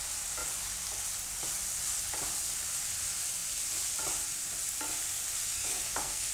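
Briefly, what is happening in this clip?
Chopped green onions, tomato and coriander leaves frying in oil in a nonstick kadai with a steady sizzle, while a spatula stirs them, knocking and scraping against the pan at irregular moments.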